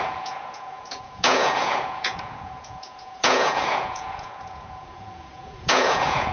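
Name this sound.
pistol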